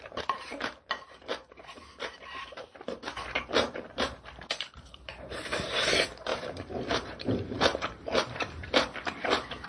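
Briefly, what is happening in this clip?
Close-miked eating.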